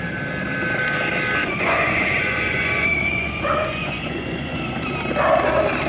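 Steady whine of a child's battery-powered ride-on toy scooter's electric motor as it drives, its pitch shifting about one and a half seconds in.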